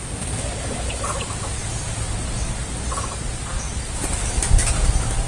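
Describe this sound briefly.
Small birds fluttering their wings and shifting about on a hanging bunch of bananas as they feed, with a few short, quiet calls and a couple of sharp knocks.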